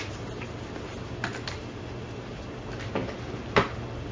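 Scattered light clicks and knocks from handling a drill and bit, about five in all, the sharpest knock near the end, over a steady low hum.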